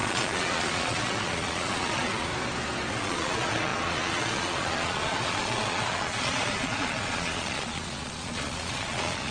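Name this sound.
gas torch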